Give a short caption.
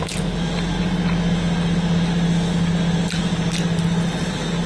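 Close-miked chewing of a mouthful of sausage, with small wet mouth clicks and smacks now and then, over a low steady hum.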